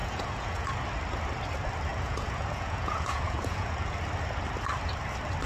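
Tennis ball being hit with rackets and bouncing on the court during a rally: a handful of short, sharp knocks, the loudest about four and a half seconds in, over a steady low rumble.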